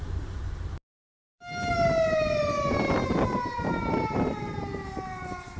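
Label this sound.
siren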